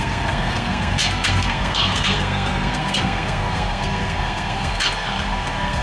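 Mailtank SH-28 2000 W heat gun running on its low-speed setting: a steady blowing hum from its fan. A cluster of short sharp crackles comes a second or two in, and another about four and a half seconds in.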